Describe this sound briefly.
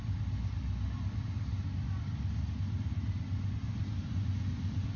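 Union Pacific diesel locomotives approaching and passing at the head of a stack train, a steady low engine rumble that slowly grows louder.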